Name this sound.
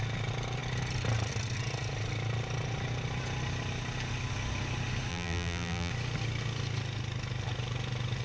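ATV engine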